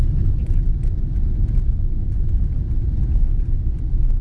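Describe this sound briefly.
Steady low rumble in the cabin of a Boeing 777-300ER taxiing, its GE90 engines at low power and its wheels rolling over the taxiway.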